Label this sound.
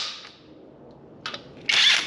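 impact wrench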